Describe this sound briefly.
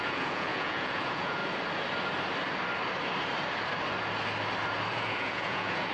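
Aircraft engines running with a steady, loud rushing noise and a faint high whine.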